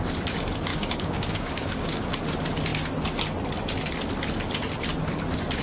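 Rapid, irregular clicking of laptop keyboards being typed on, over a steady low hum.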